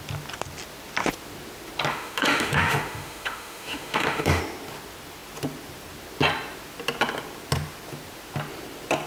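LEGO Duplo plastic bricks clicking and clacking as they are pressed onto each other and set down on a table: a dozen or so sharp, irregular clicks.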